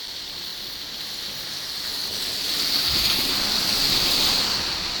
Sound effects > Vehicles
tampere bus10
bus, transportation, vehicle